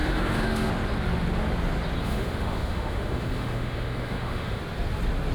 Walk through the market, The sound of the vendor, Traffic sound, sound of the birds